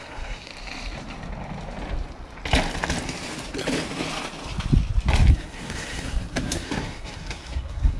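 Mountain bike ridden over a dirt trail: tyres rolling and the bike knocking over rough ground, heaviest about four and a half to five and a half seconds in.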